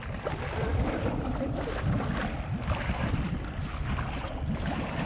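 Steady wind rumble on the microphone over the wash of open-sea water around the boat.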